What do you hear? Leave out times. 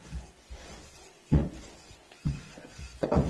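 Wooden rolling pin rolling out dough on a floured countertop: a soft rubbing roll broken by about seven irregular wooden knocks as the pin is pressed and pushed against the counter.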